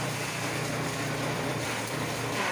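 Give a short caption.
Small chaff-cutter machine (grass and straw chopper) running steadily under load, its motor humming under the rasp of dry rice straw being chopped.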